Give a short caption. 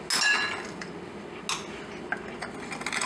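Metal spoons clinking and tapping against small ceramic bowls as spices are scooped out: a handful of separate clinks.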